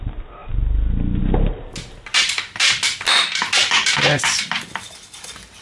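A pump drill working, with a rapid, uneven run of sharp clicks and knocks as the crossbar is pumped and the flywheel spins the spindle. The clicks are densest in the middle, and a low rumble comes before them.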